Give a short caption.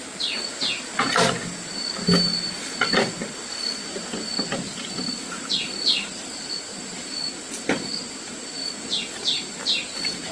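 An insect chirping steadily in fast pulses.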